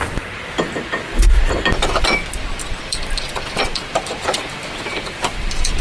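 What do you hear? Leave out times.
Scattered light metallic clicks and clinks as a slotted brake disc is handled on the wheel hub and a red Brembo caliper is fitted over it.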